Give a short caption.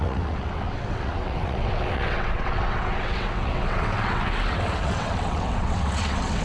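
Van's RV-6A light aircraft's piston engine and propeller droning on the landing approach and rollout.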